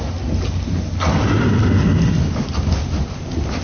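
A horse walking on the sand footing of an indoor arena, its hoofbeats soft, having just come down from canter. A louder noise starts a little over a second in and lasts about a second and a half.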